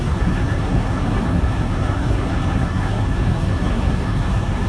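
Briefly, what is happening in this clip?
Helicopter in flight heard from inside the cabin: the steady, loud drone of the engine and rotor, with a thin high whine held over it.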